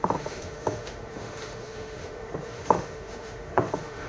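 A hand in a plastic glove squishing and kneading a wet mashed-potato and chicken mixture in a ceramic dish. A few short, irregular squelches and taps stand out over a low steady background.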